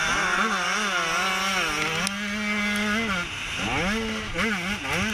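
Motocross bike engine under racing load, heard from a camera on the bike: the revs rise and fall as the rider works the throttle, hold high through the middle, drop briefly about three seconds in, then climb again. Wind buffets the camera underneath.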